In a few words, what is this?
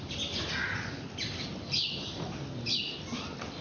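spoon stirring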